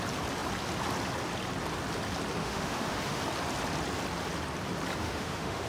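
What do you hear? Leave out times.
Shallow, fast-flowing stream rushing over a gravel bed: a steady, even wash of running water.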